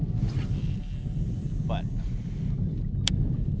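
A heavy musky rod cast with a baitcasting reel, a faint whir in the first second as the lure flies and line pays out, over a steady low rumble. A single sharp click comes about three seconds in.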